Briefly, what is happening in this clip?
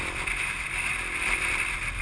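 KTM 390 Duke's single-cylinder engine running under way, heard from the rider's helmet, with a steady rush of wind. The engine's pitch rises and falls with the throttle.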